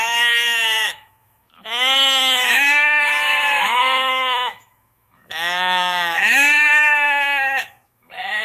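Sheep and goats bleating. Wavering, arched calls come in four bursts, each several bleats run together, with short silent gaps between them.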